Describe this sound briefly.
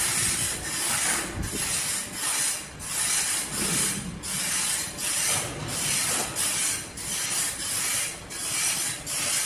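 Large log band saw mill running.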